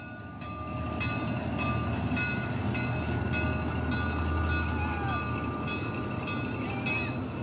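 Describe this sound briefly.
Diesel switcher locomotive sounding its air horn.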